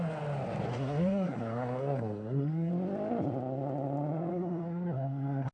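Rally car engine at full stage pace on a gravel forest road, its revs repeatedly climbing and dropping as the driver works through the gears and lifts for the bend. The sound cuts off suddenly near the end.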